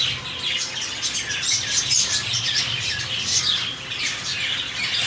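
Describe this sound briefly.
Many small birds chirping and twittering, short high calls scattered throughout, over a low drone that comes and goes.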